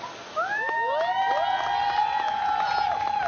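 Audience cheering with many voices whooping. The long rising shouts overlap and start about half a second in.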